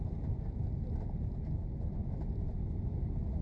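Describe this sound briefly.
Cabin noise over the wing of an Airbus A340-600 taxiing: a steady low rumble from its four Rolls-Royce Trent 500 engines and the rolling airframe.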